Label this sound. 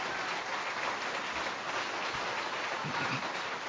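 applause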